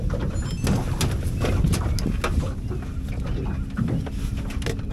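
Wind rumbling unevenly on the microphone aboard a small open fishing boat, with scattered sharp knocks and thumps from the boat's hull and deck.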